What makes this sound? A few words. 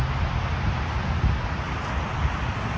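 golf shot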